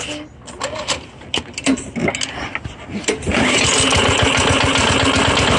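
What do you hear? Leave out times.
Craftsman push mower's 4.5 hp Tecumseh single-cylinder engine being started.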